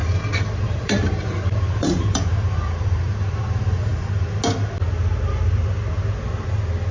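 A metal ladle clinking and knocking against a steel cooking pot and a plate while serving curry: about five short sharp clinks, the loudest a little after one and a half seconds in, over a steady low hum.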